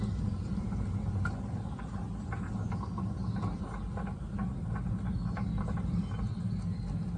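Wooden sliding gate rolling along its track as it opens, driven by a GIBIDI SL544 24 V DC electromechanical operator: a steady low rumble with faint scattered ticks.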